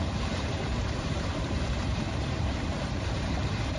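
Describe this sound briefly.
Underwater pool jet churning the water: a steady rushing, bubbling noise.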